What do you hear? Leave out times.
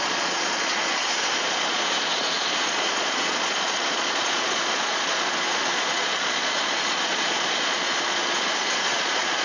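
New York City subway train pulling into an elevated station: wheels clacking over the rail joints.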